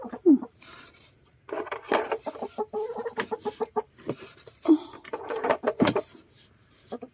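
Domestic hens clucking in a few short bouts, with light knocks as eggs are lifted out of a straw-lined nest bucket.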